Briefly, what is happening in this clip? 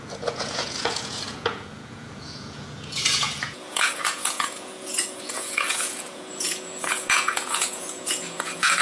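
Kitchen utensil clattering against a plastic bowl and the rim of a clay pot as rice and fenugreek are scraped into the pot.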